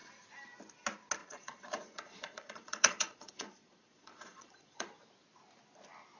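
Small plastic toy figures handled and set down on a tabletop: a quick run of sharp clicks and taps starting about half a second in and lasting a couple of seconds, then a single knock.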